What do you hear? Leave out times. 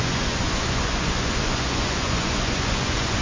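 Waterfall pouring, a steady, unbroken rush of falling water.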